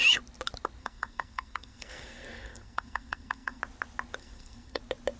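Quick runs of dry tongue clicks, several a second, each click pitched a little differently. A short breathy hiss falls between the two runs, and the last clicks are lower.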